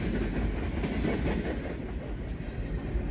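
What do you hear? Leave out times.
Double-stack container freight train rolling past close by: a steady, loud rumble of steel wheels on the rails.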